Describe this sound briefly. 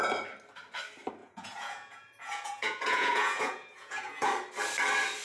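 Metal pots and utensils clinking and knocking.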